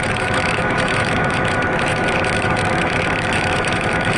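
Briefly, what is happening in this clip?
Class 750 diesel-electric locomotive running under way, heard from its cab: a steady engine drone with a few constant tones over the rumble of the running gear and track.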